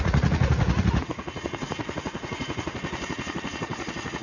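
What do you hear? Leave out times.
Tandem rotors of an MH-47G Chinook helicopter beating fast and steadily, loud and heavy in the low end.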